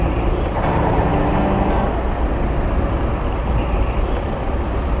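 Steady low rumble of a motorcycle engine mixed with city street traffic noise.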